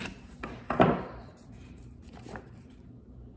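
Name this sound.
scissors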